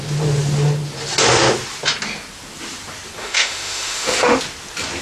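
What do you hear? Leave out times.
A series of separate knocks and bumps of things being handled and moved, like drawers or cupboard doors being opened and shut.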